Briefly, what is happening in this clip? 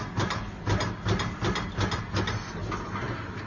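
Automatic card punching machine running.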